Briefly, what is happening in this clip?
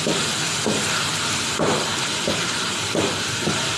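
Chicken strips, carrot, onion and green pepper sizzling as they fry in a non-stick pan, with a wooden spatula knocking and scraping against the pan as they are stirred.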